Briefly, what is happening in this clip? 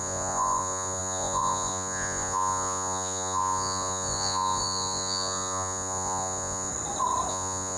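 Steady high-pitched trilling of an insect chorus, with short chirping calls repeating through it and spells of higher twittering.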